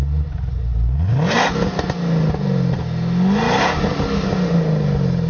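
Car engine revving hard: its pitch climbs sharply about one and a half seconds in and again about three and a half seconds in, each time with a brief noisy rush, then slowly falls away.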